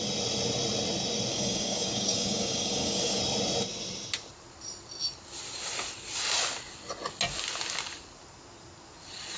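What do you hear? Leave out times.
Cooking over a gas stove: a steady hiss and sizzle.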